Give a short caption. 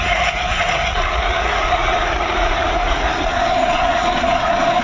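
Hand-cranked ice auger boring through pond ice.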